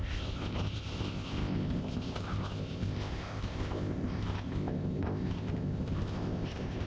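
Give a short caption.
Wind buffeting an action camera's microphone during a downhill mountain-bike run at speed, over a continuous rumble and clatter of the bike's tyres, chain and frame on a rough trail, with many short knocks from impacts.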